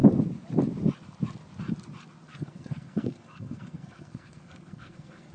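A dog panting in quick, short breaths, with a few low thumps that are loudest about half a second in.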